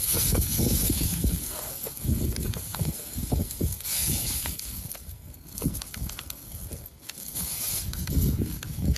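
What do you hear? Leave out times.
Burger patties sizzling in frying pans over a wood fire, with scattered sharp crackles and clicks. Low rumbling thumps run through it and are the loudest part.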